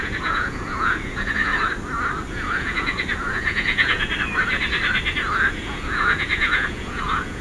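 A chorus of frogs calling: rapid pulsed croaks from several animals overlapping, repeating about twice a second.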